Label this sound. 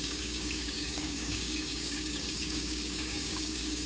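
background noise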